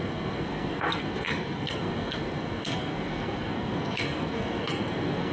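A person chewing food close to the microphone: irregular, sharp, wet mouth clicks and smacks, about seven of them, spaced unevenly, over a steady background hiss.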